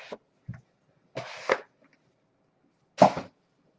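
Gloved hands handling a cardboard trading-card box: three short rubbing, scuffing sounds, the last and loudest about three seconds in.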